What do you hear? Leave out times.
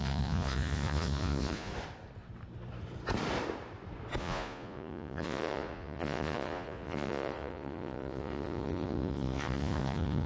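Fireworks going off.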